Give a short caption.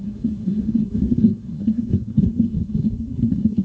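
Fingertips scratching and rubbing the metal mesh grille of a Blue Yeti microphone, picked up by that same microphone. The result is a dense, continuous crackling scratch, deep and muffled.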